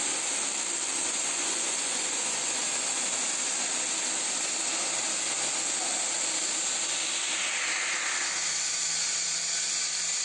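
A machine running with a steady, loud whooshing noise that shifts slightly in tone about eight seconds in.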